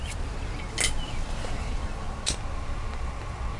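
Two small clicks about a second and a half apart, the second sharper and louder, from a tobacco pipe being handled and relit, over a faint steady background.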